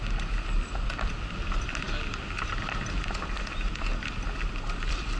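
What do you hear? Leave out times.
Wheelchair rolling over paving: a steady running noise with scattered clicks and knocks from bumps in the surface.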